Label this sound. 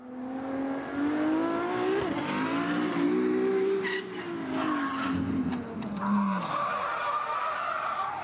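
car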